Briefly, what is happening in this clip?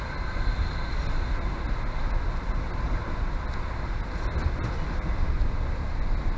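Steady rumble of a diesel passenger train running along the track, as heard from inside the carriage, with faint whining tones above it.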